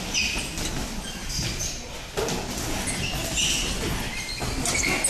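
Boxing sparring in a ring: sneakers squeak and shuffle on the canvas, with a few sharp thuds of gloves landing, the loudest near the end.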